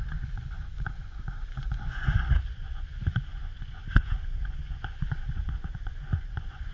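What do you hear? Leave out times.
Wind buffeting a GoPro's microphone during snowkiting: a gusty low rumble, with a faint steady high whine over it and scattered sharp knocks.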